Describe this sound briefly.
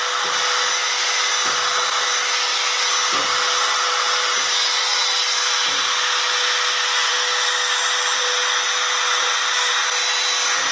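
Trim router fitted with a 1/8-inch cutter running at full speed while routing butt-hinge recesses in timber through a jig.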